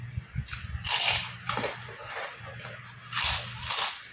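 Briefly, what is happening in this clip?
Crisp kerupuk putih (white cracker) crunching as it is broken and bitten. There are a few sharp crunches.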